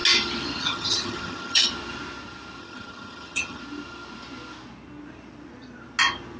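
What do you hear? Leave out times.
A metal ladle knocks and clinks against a stainless steel stockpot as tea bags are fished out of the brewed tea. The clinks come one at a time, scattered irregularly.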